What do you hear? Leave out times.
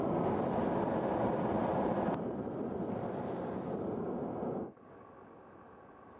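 Hot-air balloon's propane burner firing.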